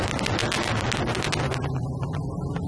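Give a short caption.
Jet engines of three fighter jets flying low overhead in formation: a loud roar that peaks as they pass.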